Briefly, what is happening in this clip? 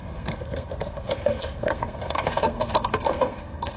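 Hands wiring a heat pump's contactor: irregular small clicks and taps of spade terminals and wires being pushed on and handled.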